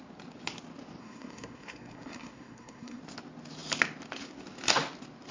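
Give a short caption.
Folded paper leaflet being handled and unfolded, light crinkling and rustling with a few sharper crackles.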